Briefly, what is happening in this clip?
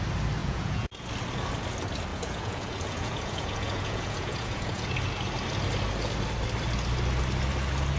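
Water running and trickling across wet garden soil, steady throughout.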